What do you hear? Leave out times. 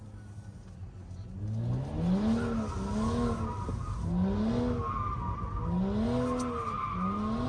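BMW 335i's turbocharged 3.0-litre straight-six revving hard, its revs climbing and dropping again and again, under a continuous tyre squeal as the car slides in a powerslide.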